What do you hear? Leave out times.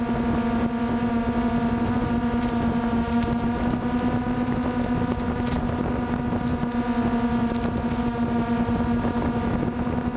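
Multirotor drone's motors and propellers buzzing steadily in flight, heard from the camera on board.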